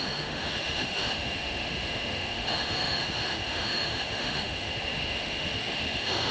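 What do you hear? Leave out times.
F-16 cockpit noise in flight: a steady rush of engine and cockpit air with high-pitched whines.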